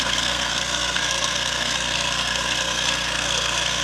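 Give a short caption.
Small propane-fuelled engine with a GEET fuel processor, idling steadily.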